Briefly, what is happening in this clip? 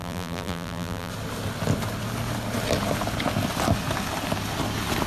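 A Subaru Forester SUV crawling toward the microphone over a loose rocky dirt road. Its tyres crunch on the stones with scattered sharp knocks, and the sound grows louder as it nears.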